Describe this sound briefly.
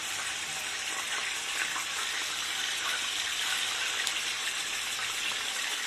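A steady rushing hiss at an even level, with a few faint knocks as pieces of mutton are laid into a steel pot.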